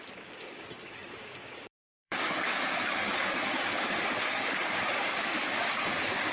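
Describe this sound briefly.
Shallow stream flowing over rocks, a steady rush of water, with splashing and sloshing as a clay pot is rinsed and dipped in the current. The sound comes in several short stretches broken by brief silent gaps.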